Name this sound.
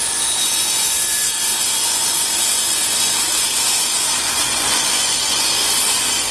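power saw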